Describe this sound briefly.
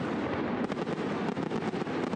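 Professional aerial fireworks display.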